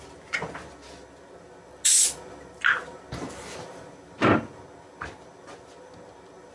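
Handling noises at a wooden workbench: a few scattered knocks of things being picked up and set down, with a brief hissing swish a little over one and a half seconds in and the loudest thump about four seconds in.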